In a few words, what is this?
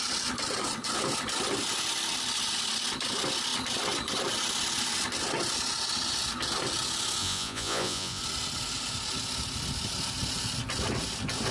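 incense stick machine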